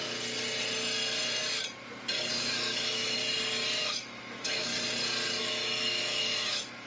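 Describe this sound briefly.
Mower blade grinder's wheel spinning with a steady motor hum.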